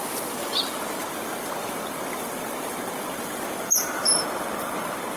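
Common kingfisher calling: one sharp, piercing high note about four seconds in, then a second shorter note right after it. A fainter high chirp comes earlier, under a steady background hiss.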